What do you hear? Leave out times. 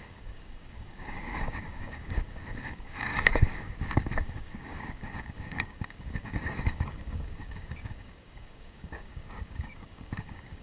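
Small fishing boat sitting on calm water: low, uneven water and handling noise with a few sharp knocks.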